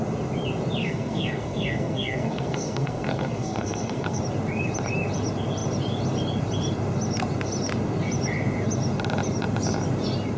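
Songbirds calling and singing: many short chirps and whistled notes, with a run of four quick falling notes near the start. A steady low background rumble runs underneath.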